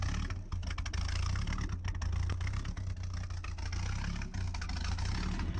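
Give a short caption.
Jeep Cherokee engine through a custom straight-up hood exhaust stack.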